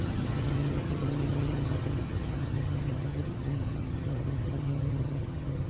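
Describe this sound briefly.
A diesel commuter train rolling slowly past along the platform, its engines giving a steady deep drone under a rushing noise.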